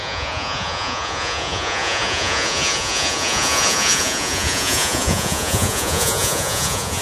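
Twin-engine jet airliner on low final approach: engine noise with a high whine that grows louder as it passes low overhead, peaking mid-way and easing slightly near the end.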